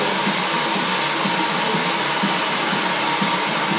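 Aerosol hairspray can sprayed onto short hair in several short hisses, over a steady background hiss.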